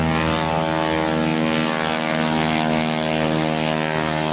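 Piston aircraft engine running steadily at a constant pitch: an even, deep drone with many overtones.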